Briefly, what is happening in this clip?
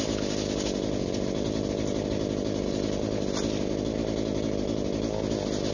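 Small two-stroke gas chainsaw running at a steady speed, without revving.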